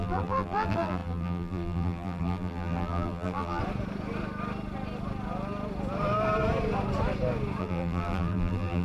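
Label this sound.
conversation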